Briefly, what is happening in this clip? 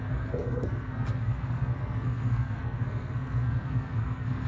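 Steady low machine hum with a rumble underneath, unchanging throughout.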